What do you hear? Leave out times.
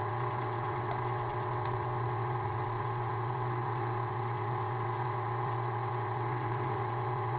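Steady low hum of running aquarium equipment, with several faint steady higher tones over it and a couple of faint clicks.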